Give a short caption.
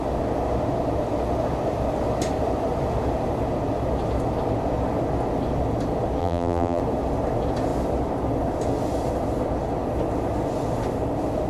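KTX high-speed train running, its steady rumble heard from inside the carriage through the window glass.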